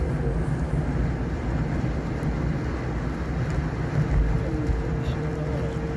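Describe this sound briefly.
A car driving at a steady speed, heard from inside the cabin: a continuous rumble of engine and tyres on the road, with a faint hum that drifts slightly in pitch as the speed changes.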